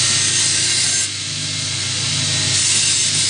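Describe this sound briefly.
Belt grinder running, its abrasive belt grinding the edge of a steel knife blank cut from an old saw blade.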